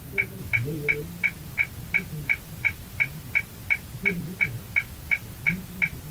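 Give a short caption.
A car's indicator flasher ticking in the cabin of a stopped car.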